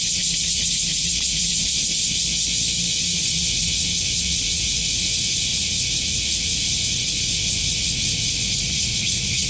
545台灣南投縣埔里鎮暨南大學, NCNU Puli, Taiwan - Cicadas chirping
Cicadas sounds at the campus of National Chi Nan University.
Device: Zoom H2n
Puli Township, Nantou County, Taiwan, September 2015